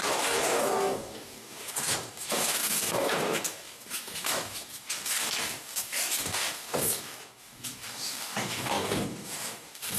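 Unpacking flat-pack steel cabinet parts: plastic wrapping and foam sheet crackling and rustling, cardboard scraping, and thin sheet-steel panels knocking and rattling as they are lifted out of the box, in an uneven run of sudden knocks and rustles.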